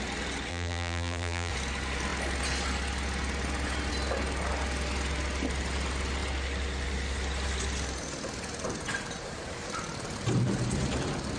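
Engine-driven machinery of repair work running outside, a dense mechanical noise over a steady low drone that drops away about eight seconds in, with louder low knocks near the end.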